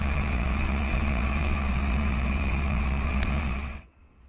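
Forestry forwarder's diesel engine running steadily under load as its crane grapple lifts logs, then cutting off sharply about three and a half seconds in.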